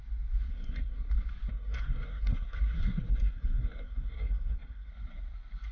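Footsteps and rustling through dry grass and leaf litter with gear and clothing brushing, over a low rumble of wind on the helmet-camera microphone; a few sharp knocks, the loudest a little past two and a half seconds in.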